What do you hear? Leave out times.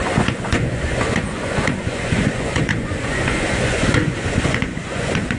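Aerial firework shells bursting in quick, irregular succession: more than a dozen sharp bangs over a steady background noise.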